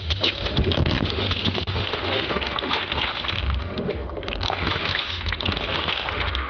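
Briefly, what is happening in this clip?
Water splashing, sloshing and gurgling around a Laser dinghy in a wipeout as the camera dips under the surface, with many sharp knocks throughout.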